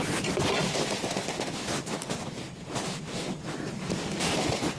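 Dense crackling and rustling of dry soil, dead leaves and ginger roots as gloved hands dig into and pull at a ginger clump, with many sharp crackles throughout.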